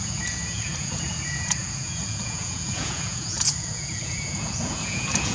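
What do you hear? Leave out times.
Steady high-pitched drone of insects, with birds chirping in short repeated calls and a low steady rumble underneath.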